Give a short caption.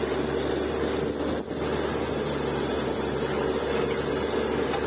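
Truck-mounted borewell drilling rig running under load: its engine and air compressor driving the drill, with air blowing muddy water out of the bore.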